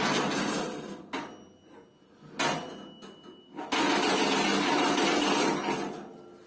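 Stainless steel grill parts being handled: two stretches of metal scraping and rattling, with sharp metallic clanks between them, one of which rings briefly.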